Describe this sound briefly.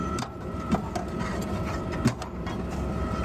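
Garbage truck engine running steadily with a constant whine, while a long steel bar scrapes and knocks against the truck's metal body as stuck debris is pried out.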